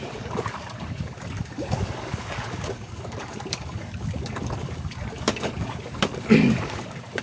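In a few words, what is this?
water lapping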